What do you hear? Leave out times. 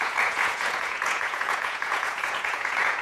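Applause: many hands clapping at a steady level.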